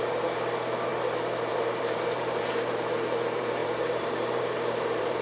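Steady background hum and hiss, like a running fan, with two faint soft ticks about two and a half seconds in.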